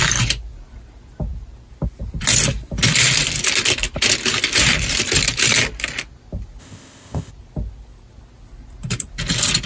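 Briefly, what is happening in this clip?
LEGO pieces and their plastic packaging being handled.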